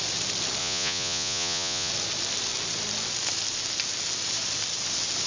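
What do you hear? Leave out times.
Chicken-heart and chicken skewers sizzling in oil on a flat griddle: a steady hiss with a few faint pops.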